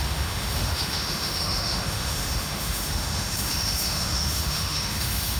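Open-field ambience: wind buffeting the microphone as a steady low rumble, with a thin steady high insect buzz and short runs of rapid high chirps.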